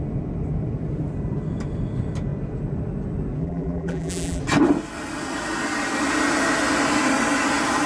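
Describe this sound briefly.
Airliner cabin drone throughout.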